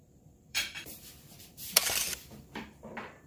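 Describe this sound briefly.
Cutlery and dishes clinking.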